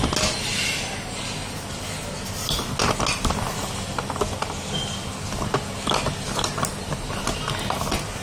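Hard, dry edible clay pieces being bitten and chewed close to the microphone: separate sharp crunches, the loudest about half a second in, then a cluster around three seconds and more between six and eight seconds.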